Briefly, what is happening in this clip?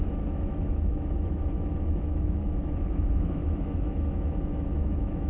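Steady low rumble of an Optare Solo bus's rear-mounted Mercedes-Benz diesel engine and driveline, heard from the back of the saloon while the bus is under way. A steady whine runs through it, with road noise.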